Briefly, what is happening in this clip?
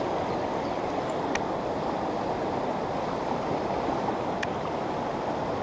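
Fast-flowing river water rushing steadily over a shallow stony bed, with a few light clicks.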